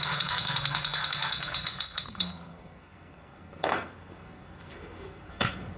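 Toy pistol's rapid-fire rattle, about ten clicks a second over a steady high-pitched whine, stopping suddenly about two seconds in. Then two single sharp knocks of plastic toy guns being handled.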